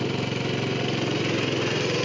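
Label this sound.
small engine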